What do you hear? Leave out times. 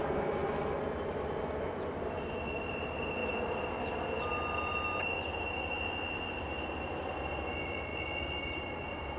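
An aircraft passing low overhead.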